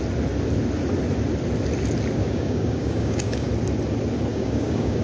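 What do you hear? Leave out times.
Fast, heavy river current at high flow rushing steadily, heard close to the churning water surface.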